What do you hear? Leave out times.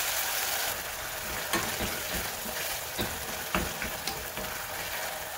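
Shrimps sizzling in hot oil in a non-stick wok, with a wooden spatula stirring and now and then clicking against the pan.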